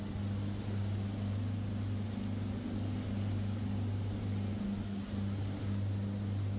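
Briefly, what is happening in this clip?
Motor cruiser's Volvo Penta inboard engine droning steadily at cruising speed, over a steady rushing hiss of wind and water.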